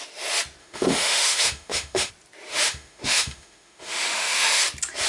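Hands brushing and rubbing over a textured canvas and craft supplies: a series of scratchy swishes, each under a second, with a sharp one about a second in and a longer one near the end.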